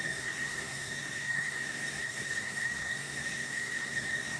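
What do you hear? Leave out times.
F-16 fighter's jet engine starting.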